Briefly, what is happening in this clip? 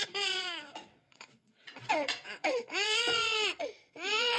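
A young child crying hard.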